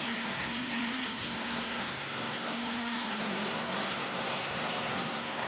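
Diesel engine of a MAN Supersport pulling truck running flat out under load as it drags a weighted sled. The engine note is loud and steady, with its pitch dipping slightly about three and a half seconds in.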